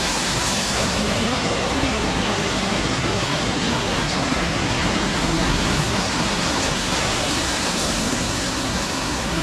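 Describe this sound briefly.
Rushing water of a small snow-melt river, a loud, steady rush whose hiss shifts slightly a few times.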